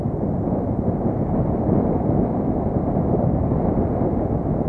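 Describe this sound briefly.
Steady, muffled rush of wind on an action camera's microphone, mixed with the rumble of bicycle tyres rolling fast on the concrete bobsleigh track during a downhill ride.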